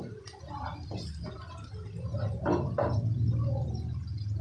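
Wooden spatula stirring and scraping chopped onions frying in oil in a nonstick wok, with scattered scrapes and soft knocks against the pan, the loudest about three seconds in, over a low steady hum.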